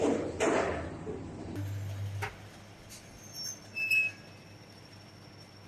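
Two short clatters near the start, typical of metal baking trays and a steel bakery rack knocking together. These are followed by a quieter hum with a few faint clicks.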